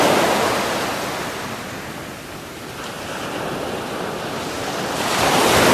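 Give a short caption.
Ocean surf washing ashore.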